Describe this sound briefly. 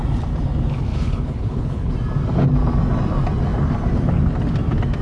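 Car running along a rough dirt track, heard from inside the cabin: a steady low rumble of engine and tyres.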